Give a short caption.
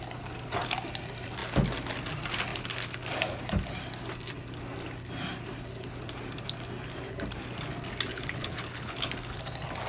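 Meat grinder grinding raw chicken breast: a steady low hum under scattered clicks and knocks as the meat is fed through.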